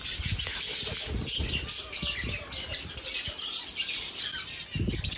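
Small parrots in an aviary chirping and squawking, a busy run of short high calls. A few low thumps come near the end.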